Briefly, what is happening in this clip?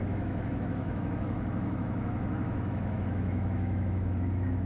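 2022 Chevrolet Corvette C8.R Edition's mid-mounted V8 idling steadily through its Z51 adjustable exhaust.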